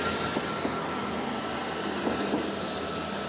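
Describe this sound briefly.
Class 159 diesel multiple unit running on the rails: its underfloor diesel engines work under a steady high-pitched whine, over rumbling wheel and track noise.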